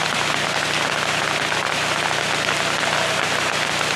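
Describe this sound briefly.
Steady rain falling on foliage and wet ground, a dense hiss made of countless individual drop hits.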